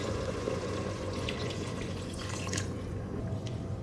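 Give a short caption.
Chicken stock poured from a jug into a pot of curry.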